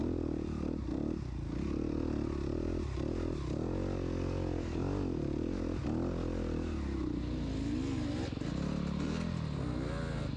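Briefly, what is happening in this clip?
Dirt bike engine revving up and down under load while climbing a rocky trail, its pitch rising and falling with the throttle, with occasional knocks and clatter from the bike over the rocks.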